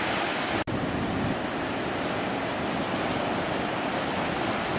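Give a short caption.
Big surf breaking: a steady rush of crashing waves and churning whitewash.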